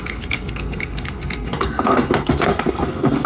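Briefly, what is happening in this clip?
Makeup bottles and packaging being handled on a table.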